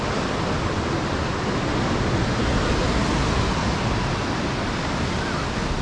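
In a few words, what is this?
ocean waves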